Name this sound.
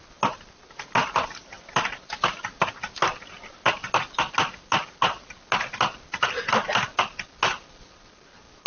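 writing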